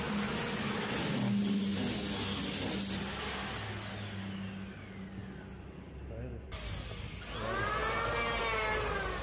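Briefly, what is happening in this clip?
Electric orbital sander running on a kamper-wood door panel.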